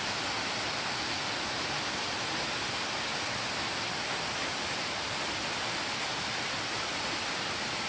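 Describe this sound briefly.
Waterfall cascading down a tall stepped rock face, giving a steady, even rush of falling water.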